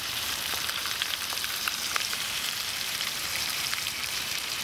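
Trout fillets frying in butter in a pan: a steady sizzle with scattered small pops and crackles.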